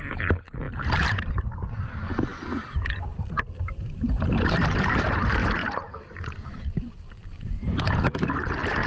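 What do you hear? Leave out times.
Underwater noise of a diver swimming with long fins: water rushing and gurgling past the camera housing over a constant low rumble, coming in irregular surges.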